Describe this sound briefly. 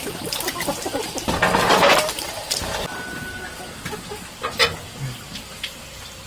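Water splashing and trickling amid many small clicks and knocks.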